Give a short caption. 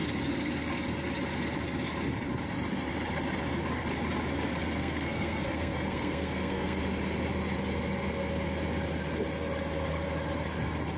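Thai-made rice combine harvester running steadily as it cuts and threshes rice: a continuous engine and machinery drone, rougher and rattlier in the first part and smoother later.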